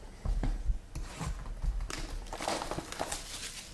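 Sealed cardboard trading-card boxes handled as one is taken off a stack and picked up: irregular knocks and scrapes of cardboard, the sharpest one about two-thirds of the way in.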